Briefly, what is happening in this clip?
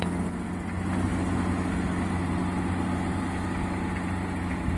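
Massey Ferguson 8450 tractor's six-cylinder diesel engine running steadily while pulling a plough.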